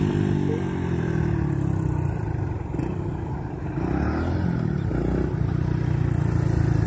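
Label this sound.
motorcycle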